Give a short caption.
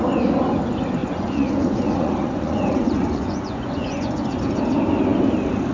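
Outdoor field recording of many small birds giving quick, high chirps and calls over a steady low background rumble.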